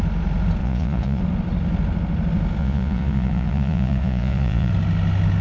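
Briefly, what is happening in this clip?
XCMG XE60DA midi excavator's diesel engine running steadily, with occasional sharp clicks over the steady hum.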